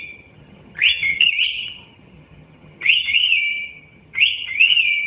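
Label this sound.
cockatiel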